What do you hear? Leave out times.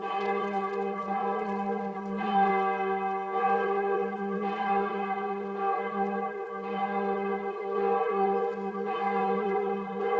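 Bell III of the Wiesenkirche in Soest, a church bell cast in 2002, swinging and ringing on its own.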